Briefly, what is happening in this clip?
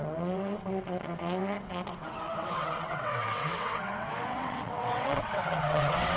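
Drift car engine revving up and down in quick, repeated throttle stabs while the car slides.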